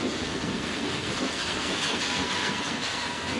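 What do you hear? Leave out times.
Wheels of a Stadler Class 777 electric unit rolling slowly past on depot track while it is being hauled, with a steady rumble and a clickety-clack of wheels over rail joints.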